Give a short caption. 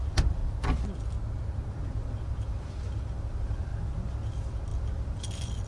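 Steady low wind rumble on the microphone.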